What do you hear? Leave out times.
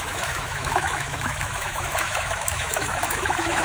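Shallow river current running and trickling steadily, a constant even wash of water.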